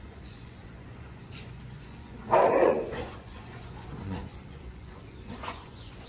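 Dogs at rough play: one dog gives a single loud, short bark about two and a half seconds in, followed by two fainter short calls.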